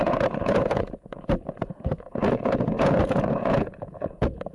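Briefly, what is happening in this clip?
Pond ice being smashed with repeated heavy blows of a long-handled hammer, with ice cracking and chunks of ice and water splashing. Loud and irregular, with a few short lulls.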